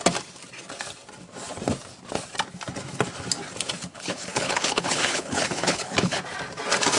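Cardboard box and plastic figure packaging being handled and worked open: rustling and scraping with many sharp clicks and taps, busier and louder in the second half.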